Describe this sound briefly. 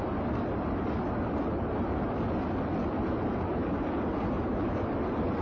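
Salvo from truck-mounted multiple rocket launchers: rockets launching in rapid succession, blending into one steady, dense rushing noise.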